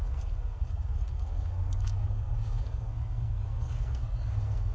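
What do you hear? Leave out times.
Wind buffeting the camera's microphone, a steady low rumble.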